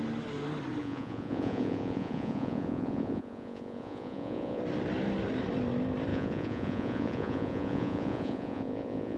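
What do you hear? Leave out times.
Yamaha ATV engine running at speed, its note wavering up and down with the throttle.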